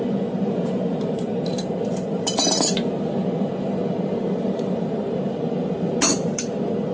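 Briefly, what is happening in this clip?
Hammer striking a maker's-mark stamp held on a hot D2 steel bar on a steel block.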